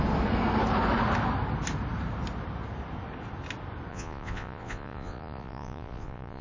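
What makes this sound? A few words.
passing car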